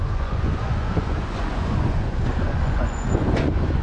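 Steady low rumble of city street traffic, with a few faint knocks near the end.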